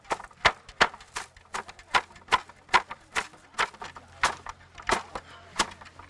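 Hand-worked wooden flax brake knocking down on dried flax stalks in an uneven run of sharp wooden clacks, two or three a second. The dew-retted stalks are being broken so the woody core falls away from the fibre.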